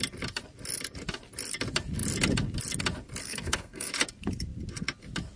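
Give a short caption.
Ratchet socket wrench clicking in quick back-and-forth strokes as a nut is run down and tightened.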